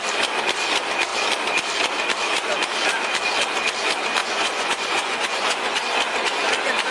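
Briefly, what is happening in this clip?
Automatic barbed wire making machine running: a fast, steady metallic clatter from its barb-twisting head and wire winder, with a faint high whine over it.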